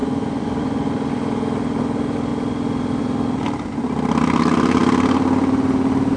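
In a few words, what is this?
motorcycle engine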